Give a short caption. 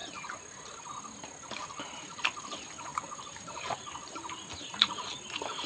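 Close-up mukbang eating sounds of rice and chicken curry eaten by hand: chewing, lip smacks and wet mouth clicks, coming irregularly.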